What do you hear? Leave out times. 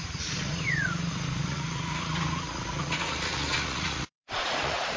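A steady low motor drone.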